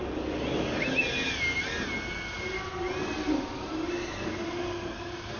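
Small brushless motors of a 2-inch FPV whoop drone buzzing and whining in flight, the pitch rising and falling with the throttle; the whine picks up about half a second in as it lifts off.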